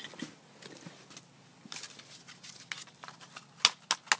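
Scattered light clicks and knocks, then three sharp, louder clicks in quick succession near the end.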